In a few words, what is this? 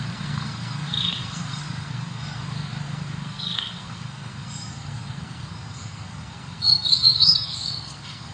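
animal chirps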